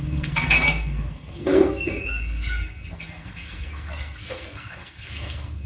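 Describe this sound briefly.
Metal spoon scraping and clinking against a ceramic plate of rice during a meal.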